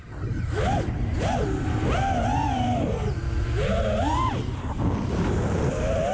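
Diatone GT R548 racing quadcopter's four Mamba 2207 2650 kV brushless motors and propellers whining. The pitch rises and falls again and again as the throttle is punched and eased through turns, over a steady low rumble.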